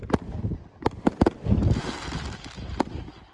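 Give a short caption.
Fireworks display: a rapid string of shots launching and bursting overhead.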